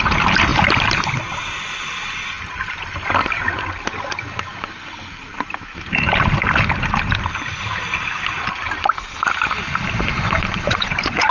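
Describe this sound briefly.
Scuba diver breathing through a regulator underwater.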